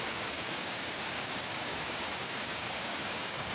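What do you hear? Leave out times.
A tall, tiered waterfall about 65 m high in heavy flow, making a loud, steady rush of falling water with a deeper surge now and then.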